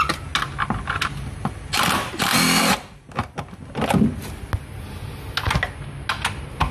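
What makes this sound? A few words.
power tool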